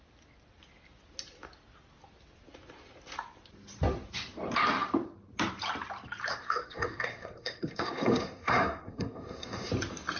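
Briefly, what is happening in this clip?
A few faint clicks.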